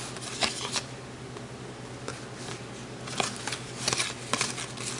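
A stack of cardboard trading cards being flipped through by hand: soft, irregular flicks and slides as cards are moved one by one through the pile, over a faint steady low hum.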